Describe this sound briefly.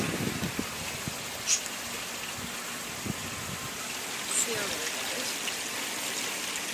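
Heavy rain pouring steadily, with water running off. Gusts of wind hit the microphone now and then.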